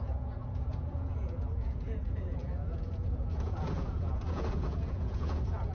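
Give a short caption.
Cabin noise inside a moving Alexander Dennis Enviro500EV battery-electric double-decker bus: a steady low road rumble with rattling from the interior fittings and a steady hum from the electric drive.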